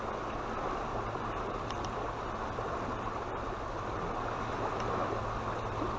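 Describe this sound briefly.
Steady rush of a flowing river, with a few faint clicks.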